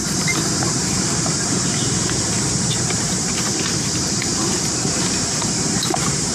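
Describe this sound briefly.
Outdoor background with a steady high hiss, dotted with scattered small clicks and rustles.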